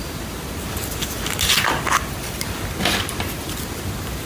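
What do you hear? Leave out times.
A few faint, scattered small plastic clicks and handling taps as a ball-shaped plastic cosmetic pot is opened and its contents scooped out with a small plastic spatula.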